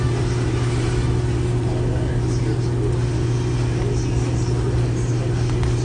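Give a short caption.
A steady low machine hum, such as from a fan or appliance.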